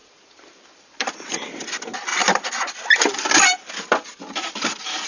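A small glass vivarium with an aluminium-framed front being handled: a run of irregular clicks, knocks and rattles starts about a second in, with a louder clatter about three and a half seconds in.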